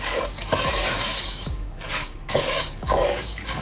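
A spatula stirring and scraping raw risotto rice through olive oil in a stone-coated pot, the dry grains rasping against the pan in repeated strokes. This is the rice being coated and toasted in the oil before any liquid goes in.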